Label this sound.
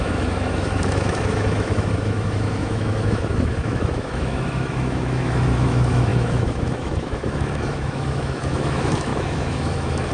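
snowmobile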